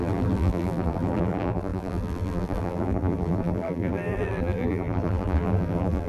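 Wind buffeting the microphone over the steady running of a motorbike riding along a rough road. A faint wavering pitched sound comes in about three and a half seconds in.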